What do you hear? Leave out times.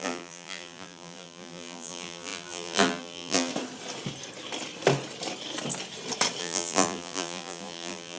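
Motorised weasel-ball toy rolling on a tile floor, its hard plastic ball clicking and knocking irregularly against the tiles and chair legs as it gets stuck.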